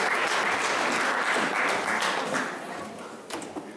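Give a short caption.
Audience applauding.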